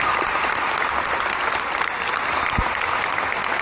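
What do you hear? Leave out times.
Audience applauding, a dense patter of many hands clapping that starts abruptly at the finish of a karate kata as the performer bows.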